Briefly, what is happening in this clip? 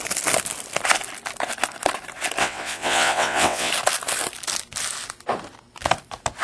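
Plastic trading-card pack wrappers crinkling and tearing as packs are opened by hand.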